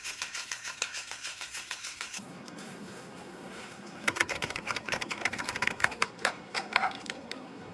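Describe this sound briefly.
Electric flopping-fish cat toy flapping its tail against a wooden floor.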